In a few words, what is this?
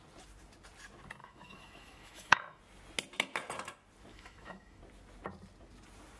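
piercing saw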